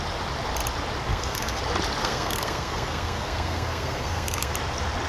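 Steady rush of flowing water in a flood-swollen creek.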